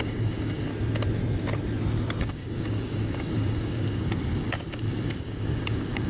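Steady low hum of a Jeep Cherokee XJ idling with its heater on, heard from inside the cab. Over it, a screwdriver clicks against the metal screws of the centre console lid hinge as they are backed out: a few sharp clicks, the loudest a little under four and a half seconds in and again near the end.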